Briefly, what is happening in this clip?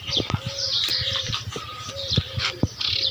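Goat kids' small hooves clicking sharply and irregularly on hard ground as they walk, with birds chirping in the background.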